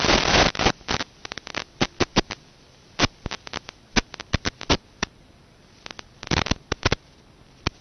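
Irregular crackling and clicking static from the analog FPV video link's audio channel, with no microphone fitted on the plane. The clicks come thick in the first second, then in scattered clusters, with a burst a little past halfway, and thin out to a few single clicks.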